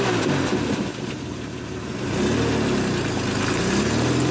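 Ford Bronco II's V6 engine revving up and dropping back twice, then rising again and holding a steady higher pitch as the truck moves off.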